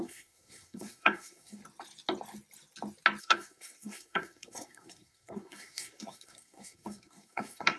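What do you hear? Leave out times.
Wooden spatula stirring and scraping chopped onion and green chilli around the oiled bottom of an unglazed clay pot.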